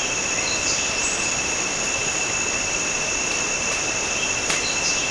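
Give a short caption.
Steady chorus of insects in tropical forest, two high buzzing tones held without a break, with short faint chirps now and then.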